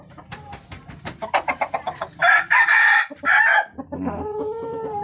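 Rooster crowing: a run of short quick notes builds into a loud drawn-out crow about halfway through, ending in a lower falling tail.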